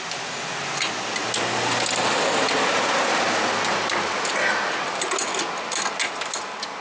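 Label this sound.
hand tools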